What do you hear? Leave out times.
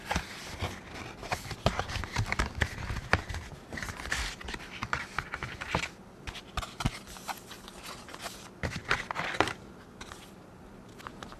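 Hands handling an Apple Watch sport band's cardboard and paper packaging.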